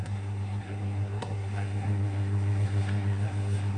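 Chopped vegetables being pushed by hand off a plate into a bowl of mashed potato: faint soft scraping and a few light taps, over a steady low hum.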